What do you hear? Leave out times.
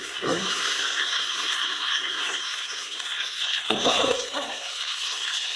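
Chicken drumsticks deep-frying in hot oil in a kadai: a steady sizzle, with a few scrapes and knocks of a metal spatula against the pan.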